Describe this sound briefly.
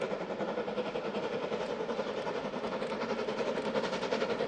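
S&D 7F 2-8-0 steam locomotive No. 53809 hauling a goods train, its exhaust beat and running sounds growing steadily louder as it approaches.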